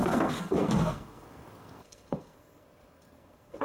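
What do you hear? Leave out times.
A cat jumping in and out of a cardboard box.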